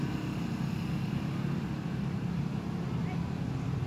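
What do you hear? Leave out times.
Crowd chatter from a street procession over the steady running of a vehicle engine.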